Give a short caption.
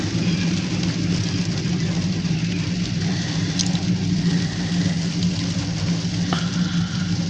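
Steady low hum of an idling engine heard from inside a car.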